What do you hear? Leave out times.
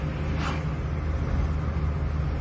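Car driving at road speed, heard from inside the cabin: a steady low drone of engine and tyre noise.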